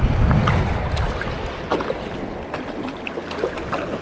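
Sea water sloshing and splashing close by, with many short, sharp small splashes. Wind on the microphone rumbles low and eases about one and a half seconds in.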